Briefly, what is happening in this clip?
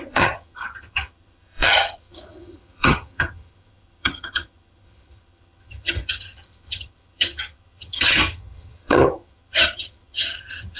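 Irregular metal clicks, clinks and knocks of pliers and locking pliers gripping and working rusty steel gun parts clamped in a vise, some strokes ringing briefly.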